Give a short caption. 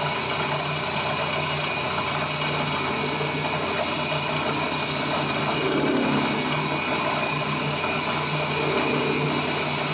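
Drill press running, its cutter milling a bite pocket into a metal saxophone mouthpiece as the table is swept by hand.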